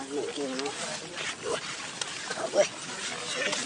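Macaque calls: wavering cries in the first second, then several short sharp calls, the loudest about three seconds in.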